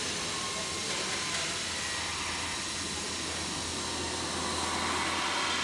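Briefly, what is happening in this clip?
Fiber laser cutting machine cutting rows of holes in carbon steel sheet: a steady hiss of assist gas from the cutting head.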